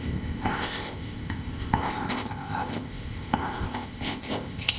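Chef's knife chopping mango on a plastic cutting board: three sharp knocks of the blade on the board, each more than a second apart, with rubbing and scraping in between. Near the end the blade scrapes the diced pieces across the board into a bowl.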